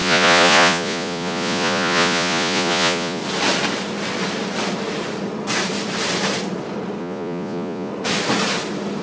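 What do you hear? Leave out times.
Bike packaging and parts being handled: an irregular run of sharp clicks, knocks and rustles.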